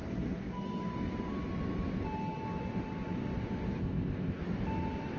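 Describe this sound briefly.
KRL Commuter Line electric train moving slowly past the platform: a steady low rumble.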